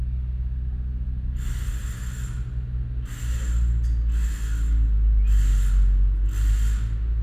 housing complex, mateckiego street - drilling
(binaural recording) excavator in operation as well as some drilling on the construction site. (roland r-07 + luhd PM-01 bins)
wielkopolskie, Polska